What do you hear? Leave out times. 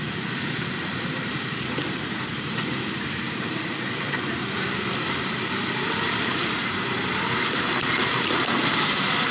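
Suzuki Samurai crawling slowly over a rutted dirt trail, its engine running steadily under the crunch of its tyres on dirt and rock, with scattered sharp clicks of stones.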